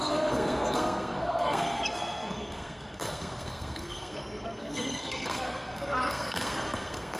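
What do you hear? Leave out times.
Badminton doubles rally in a large echoing sports hall.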